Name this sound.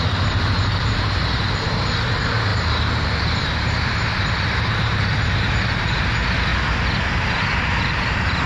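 cricket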